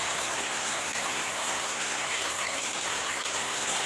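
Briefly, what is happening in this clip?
Steady rain falling.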